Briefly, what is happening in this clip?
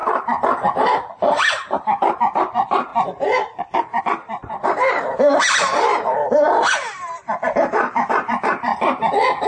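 Ring-tailed lemurs calling.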